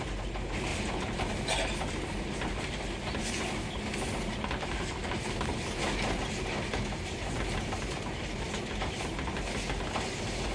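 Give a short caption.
ZCU-20 diesel-electric locomotive running along the line at speed.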